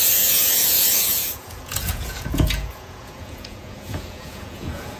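Aerosol cooking spray hissing steadily from the can onto Brussels sprouts in a cast iron skillet, stopping about one and a half seconds in. A few knocks and thumps follow.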